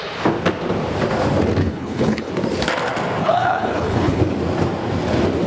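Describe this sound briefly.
Skateboard wheels rolling and carving around a wooden bowl in a steady rumble, broken by frequent sharp clacks of the board against the wood. Voices call out now and then over it.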